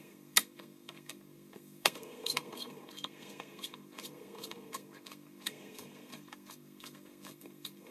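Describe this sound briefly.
Screwdriver turning out the sprung captive screws of a laptop's CPU heatsink.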